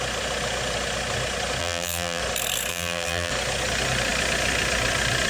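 Kia Sorento's 2.5 L D4CB four-cylinder diesel idling after its cylinder-head replacement, heard at the open oil filler neck with a lively 'playing' sound: a sign that the injector sealing washers are intact, since the mechanic says this sound disappears when a washer burns through. A couple of short hisses come about one and a half and two and a half seconds in.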